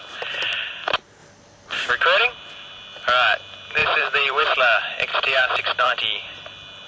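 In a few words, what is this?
two-way radio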